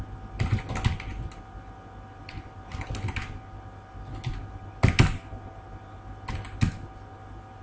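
Typing on a computer keyboard: short, irregular bursts of key clicks, the loudest cluster a little past the middle, over a steady low hum.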